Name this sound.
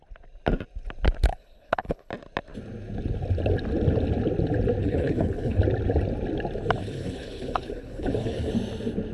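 scuba regulator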